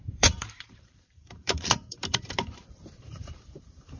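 A single .22 LR rifle shot cracks about half a second in. About a second later comes a quick run of metallic clicks as the CZ 452's bolt is worked to eject the case and chamber the next round.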